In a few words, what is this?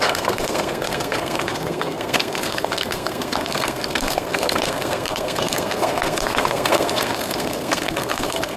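wood fire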